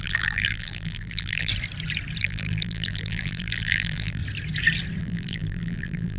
Vasaknos, Lithuania, underwater
Hydrophone right at the bridge
Utenos apskritis, Lietuva, 7 November 2020